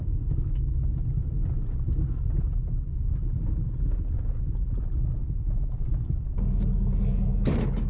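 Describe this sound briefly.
A vehicle driving, with a continuous engine and road rumble.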